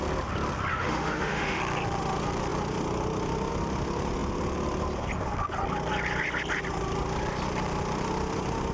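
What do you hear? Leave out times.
Rental go-kart's small engine running hard, heard from the driver's seat, its pitch rising and falling as the kart accelerates on the straights and slows for corners.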